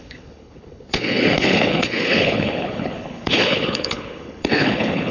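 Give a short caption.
Shotguns firing repeatedly at pheasants flying over, about twenty shots, some close and loud, others more distant, each trailing off in an echo.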